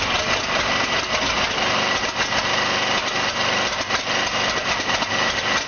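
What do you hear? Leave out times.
DC-3's radial piston engine being started.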